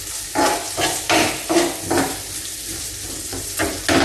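Onions frying in oil in a frying pan, stirred with a metal spoon: a few short scrapes of the spoon across the pan over a low sizzle, then a loud clatter of the spoon against the pan near the end.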